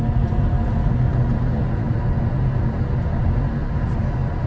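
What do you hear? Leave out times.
An engine running steadily, with a strong low hum and a few steady higher tones.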